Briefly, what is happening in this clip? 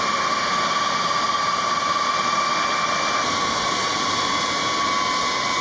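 Boeing B-52H's eight TF33 turbofan engines running at taxi power: a loud, steady high whine over a rushing hiss.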